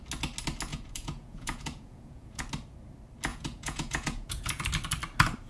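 Typing on a computer keyboard: a run of separate key clicks. There is a pause of about a second around the middle, then a quicker run of keystrokes.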